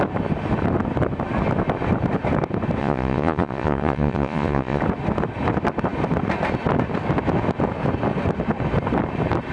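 Passenger train running at speed, heard from onboard, with strong wind buffeting the microphone.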